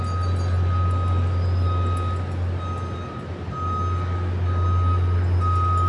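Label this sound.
reversing alarm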